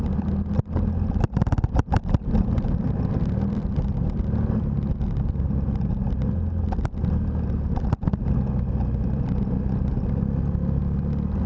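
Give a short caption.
Motorcycle engine running on a gravel road, its low note rising and falling a little with the throttle.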